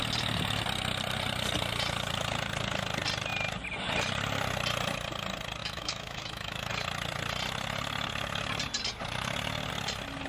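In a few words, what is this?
tractor engine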